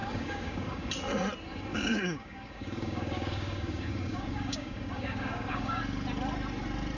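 A motorcycle engine running steadily close by, starting about two and a half seconds in, with people's voices before it.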